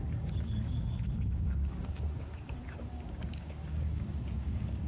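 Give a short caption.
Several puppies lapping milk from a plastic bowl, a run of quick wet clicks and slurps, over a steady low rumble.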